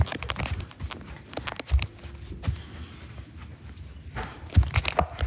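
Handling noise of a phone held in the hand: fingers rubbing and shifting over the body and microphone, making irregular rustles and bumps. A sharp click comes about five seconds in.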